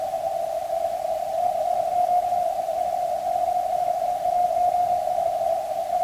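Shortwave receiver audio on the 28 MHz CW band: steady band hiss squeezed through a narrow CW filter into a hollow whoosh around one pitch. The weak Morse signal of the Cyprus station 5B4AOF rises faintly out of the noise now and then.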